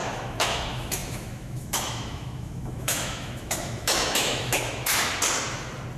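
A run of about a dozen sharp knocks or taps at an uneven pace, each trailing off briefly, coming faster in the second half.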